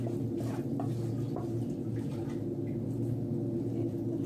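Spoon scraping and clinking against a wok and a glass bowl as toasted-flour topping is pushed out and spread, with several short clinks in the first two seconds. A steady low hum runs underneath.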